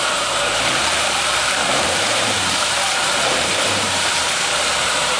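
Off-road 4x4's engine running on a steep muddy slope, its note rising and falling a few times as it is revved lightly, over a steady hiss.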